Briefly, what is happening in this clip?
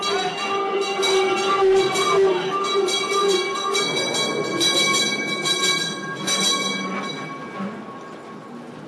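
Theme-park mine train running through a dark mine tunnel with the ride's show audio playing.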